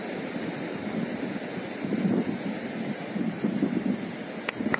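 Steady beach surf mixed with wind noise on the microphone, with two sharp clicks in quick succession near the end.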